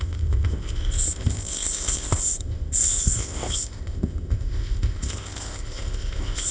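Fishing reel whirring in four short spurts, each up to about a second and a half, while a hooked carp is played on the line.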